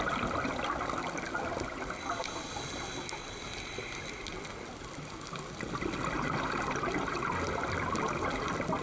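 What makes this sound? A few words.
scuba bubbles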